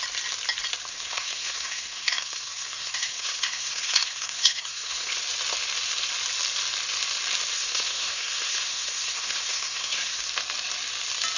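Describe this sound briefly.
Chopped onion, sweet peppers and spring onion sizzling and frying in hot oil in an aluminium pot, a steady hiss. Small clicks come from a spoon stirring the vegetables against the pot.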